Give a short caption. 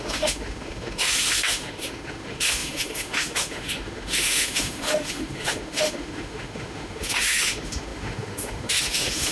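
Many short, irregular hissing bursts, high in pitch, over a faint steady drone from approaching heavy logging trucks.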